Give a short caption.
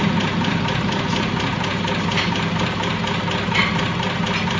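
Homemade magnetic crank mechanism running steadily, driven by small 12 V DC electric motors: a continuous mechanical hum with a fast, even knocking rhythm from the moving linkage.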